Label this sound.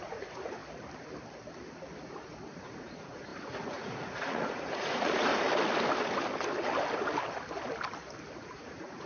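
waves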